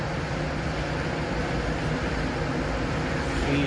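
Steady road and engine noise of a moving car heard from inside the cabin, a low, even rumble of tyres and engine at cruising speed.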